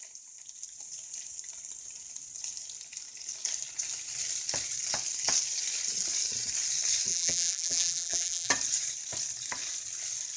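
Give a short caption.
Diced chicken frying in a nonstick pan.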